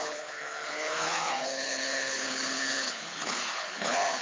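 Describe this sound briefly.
Small two-stroke youth motocross bikes revving hard on a dirt track, the buzzing engine note rising and dropping over and over as the riders shift gears and back off.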